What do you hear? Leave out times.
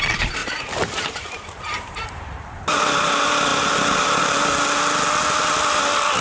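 Cordless DeWalt 20V chainsaw with a 14-inch Oregon bar and chain, its electric motor and chain whirring with a steady tone.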